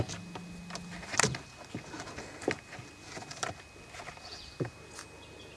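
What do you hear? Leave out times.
Kittens play-fighting on weathered wooden planks: irregular light taps, scuffs and scrabbles of paws and claws on the boards and on each other.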